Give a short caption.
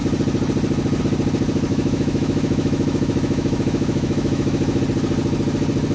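A motor running steadily with a low, even hum.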